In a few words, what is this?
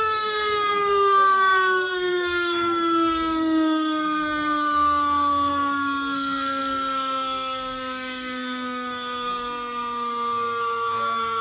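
siren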